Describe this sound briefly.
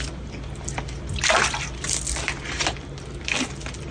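Soft, wet handling sounds of a rabbit being skinned by hand, the hide pulled off the carcass, with a few scattered short squelches and taps over a low steady hum.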